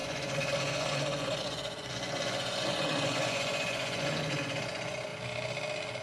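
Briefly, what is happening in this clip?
Woodturning lathe running while sandpaper is pressed against a spinning epoxy-resin and pine-cone bowl: a loud, steady rasping hiss over the lathe's motor hum.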